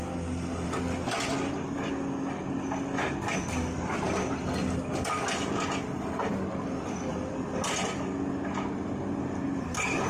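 XCMG XE215C excavator's diesel engine running steadily, with sharp knocks and cracks of rock as its hydraulic breaker works the stone. The knocks come at uneven intervals, with a quick run of strikes near the end.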